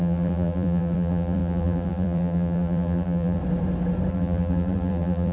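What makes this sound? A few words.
car engine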